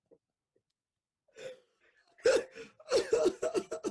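A man laughing hard. After a near-silent start comes a breath, then a loud burst, then a quick run of short gasping bursts of laughter in the second half.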